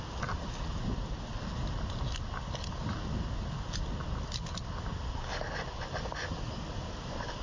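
Steady low wind rumble on the microphone, with scattered sharp metallic clicks and clinks from carabiners and hands on steel rebar rungs.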